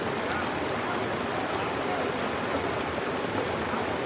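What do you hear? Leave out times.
Stream water rushing and splashing over rocks in a steady, unbroken rush.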